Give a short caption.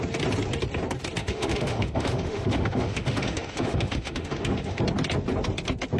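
Large hailstones pelting a vehicle's windshield and body.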